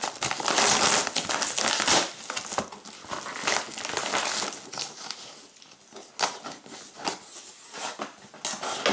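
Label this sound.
packaging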